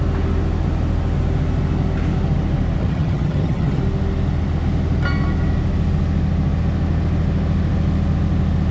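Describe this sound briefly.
Hydraulic pile-pressing machine running with a steady low hum while it presses a spun concrete pile into the ground, with a few faint clicks.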